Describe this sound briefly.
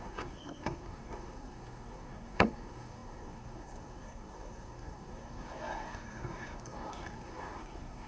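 Fibreglass deck hatch lid on a small boat being handled: a few sharp knocks.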